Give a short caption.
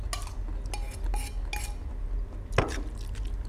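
Chewing mouthfuls of instant noodles, with a metal fork clinking and scraping against a stainless steel plate.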